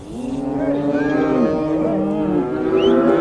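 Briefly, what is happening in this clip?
A herd of cattle mooing, many calls overlapping one another.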